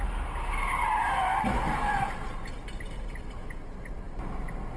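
Car tyres squealing in a skid for about a second and a half, with a single sharp bang of a collision partway through the squeal, over a steady low road rumble.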